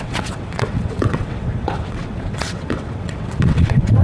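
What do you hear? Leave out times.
A pickleball rally: a long run of sharp, irregular pops from paddles striking the plastic ball and the ball bouncing on the hard court.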